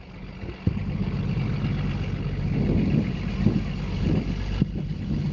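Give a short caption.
A boat's engine running steadily at speed, with water and wind noise over it.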